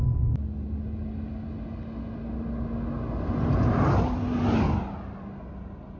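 Two Hyundai Verna sedans, a 1.5 diesel and a 1.5 petrol, passing at speed one after the other about three and a half seconds in. The engine and tyre noise swells as each goes by and falls away afterwards.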